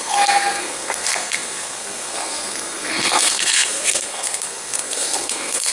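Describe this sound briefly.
Irregular small plastic clicks and paper rustling as a paper strip printed with Minion pictures is slid and fitted into a small yellow plastic Kinder Joy toy frame.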